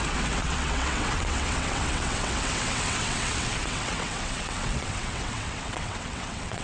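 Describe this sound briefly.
Drizzle falling outdoors: a steady soft hiss with scattered sharp drop ticks.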